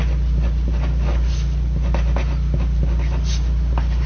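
A pen writing on a sheet of paper laid on a wooden desk: a run of short, faint scratchy strokes over a steady low hum.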